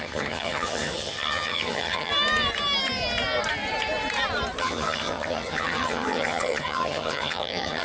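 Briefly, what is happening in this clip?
Crowd of children and adults shouting and chattering all at once, many voices overlapping with no single speaker standing out.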